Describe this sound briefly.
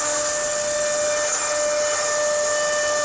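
CNC router spindle whining steadily as the cutter routes grooves into a wood-grain board, with a hiss of cutting over the whine.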